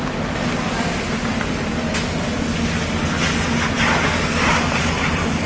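Water from a hose splashing over a large bluefin tuna and crushed ice, the splashing growing stronger from about three seconds in, over a steady low hum.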